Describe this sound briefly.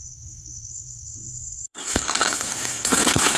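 Dry reeds and grass rustling and crackling as someone pushes through a dense marsh thicket.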